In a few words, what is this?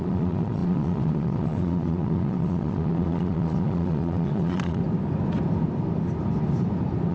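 airliner cabin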